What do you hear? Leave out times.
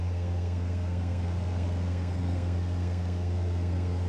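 Piper Arrow's engine and constant-speed propeller at full takeoff power, mixture full rich, a steady deep drone heard inside the cockpit through the takeoff roll and climb-out.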